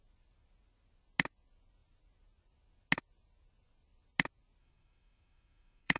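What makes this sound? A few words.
computer mouse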